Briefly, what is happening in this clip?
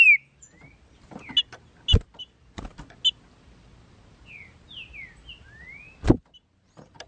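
Green-winged saltators (trinca-ferro) singing.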